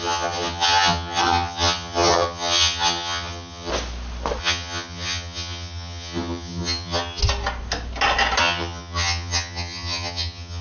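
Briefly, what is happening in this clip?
Scattered metallic clinks and rattles, some sharp and some light, as the spring-held exhaust on a Ski-Doo snowmobile is worked loose with a spring puller.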